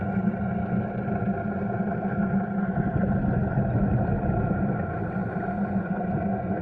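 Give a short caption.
Underwater recording: a muffled low rumble that settles into a steady, pitched hum, typical of a boat engine heard through the water.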